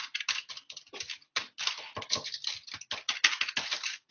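Spoon pressing and spreading crushed ginger biscuit crumbs over baking parchment in a dish: a fast, irregular run of short scrapes and crackles.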